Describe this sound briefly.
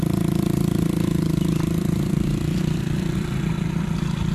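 A small engine running steadily with a rapid even pulse.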